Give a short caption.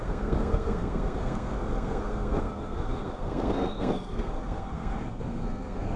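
KTM RC 200's single-cylinder engine running steadily while riding, under wind buffeting the microphone.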